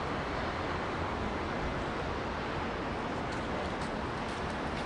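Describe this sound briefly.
Steady urban background din: an even, continuous wash of noise with no single source standing out, and a few faint ticks.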